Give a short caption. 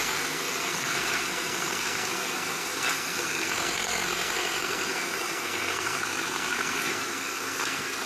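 JCB 3DX backhoe loader's diesel engine running steadily while the machine works a dirt bank with its front loader bucket, with a few short knocks along the way.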